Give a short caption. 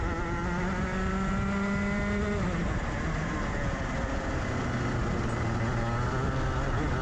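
Junior Rotax kart's 125cc two-stroke engine being driven at speed.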